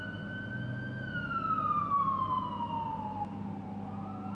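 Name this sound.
siren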